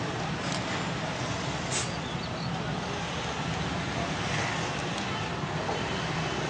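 A few faint clicks of small metal lock parts being handled and fitted together, over a steady low background rumble.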